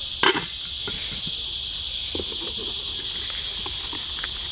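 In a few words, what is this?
insects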